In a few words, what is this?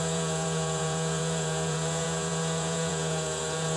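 engine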